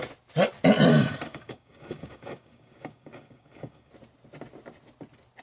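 Light clicks and taps of hands and a screwdriver working the metal frame of a folding camp chair on a wooden workbench, with one sharp knock near the end. A short wordless vocal sound from the man about a second in.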